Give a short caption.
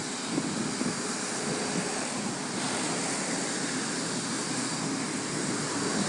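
Jet airliner engines running at idle on the apron: a steady rush and hum, swelling louder a few times.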